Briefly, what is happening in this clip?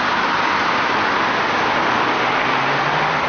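Steady road-traffic noise from passing cars.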